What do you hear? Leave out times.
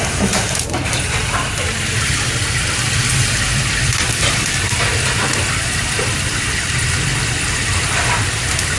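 A kitten eating fish from a plate: scattered small wet clicks of chewing and mouthing over a steady background hiss.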